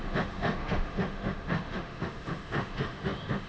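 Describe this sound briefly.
GWR small prairie 2-6-2 tank engine 5542 starting away with a train.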